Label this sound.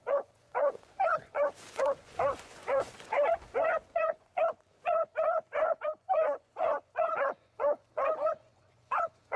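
beagle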